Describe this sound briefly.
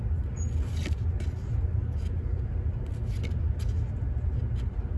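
Glossy trading cards being slid off the front of a hand-held stack one at a time, giving faint soft slides and ticks, over a steady low background rumble.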